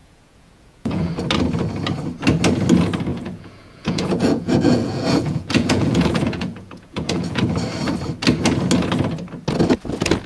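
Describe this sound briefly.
Hand-tool work on a workpiece.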